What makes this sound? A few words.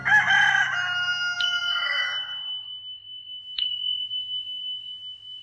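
rooster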